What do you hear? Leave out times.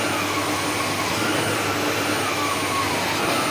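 Electrolux SilentPerformer Cyclonic bagless canister vacuum running on a thick shag rug, its whine wavering up and down in pitch as the nozzle is pushed and pulled through the pile.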